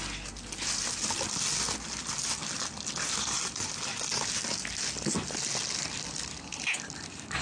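A pet grooming brush rasping through a cat's fur in repeated strokes, with two short sharp knocks about five and seven seconds in.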